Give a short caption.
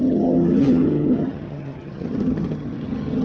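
KTM dirt bike engine revving up and down again and again as the rider works the throttle through the gears.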